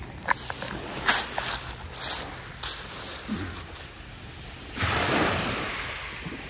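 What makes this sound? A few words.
ocean waves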